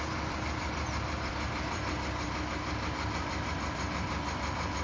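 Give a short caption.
Narrowboat's diesel engine running steadily at low revs, an even rapid chugging.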